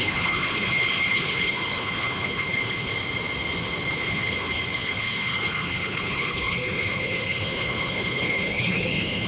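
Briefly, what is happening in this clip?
F-16 Fighting Falcon jet engines running with a steady, high-pitched whine and its overtones.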